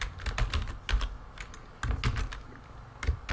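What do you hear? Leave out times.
Typing on a computer keyboard: short runs of quick keystrokes with brief pauses between them, each key a sharp click with a dull knock underneath.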